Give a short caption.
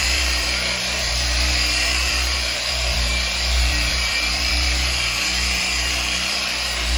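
Handheld power buffer with a foam pad running at a steady speed on a setting between 4 and 5, buffing polishing compound into a stainless steel fridge door.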